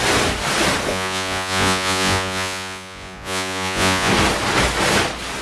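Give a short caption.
Inflatable dinosaur costume rustling and swishing as the wearer dances and shadow-boxes, over a steady rushing noise.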